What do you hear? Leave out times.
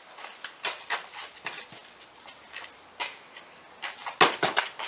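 A cattle dog's claws tapping and scuffing on concrete as she moves about.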